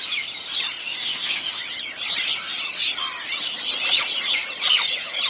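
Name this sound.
bird flock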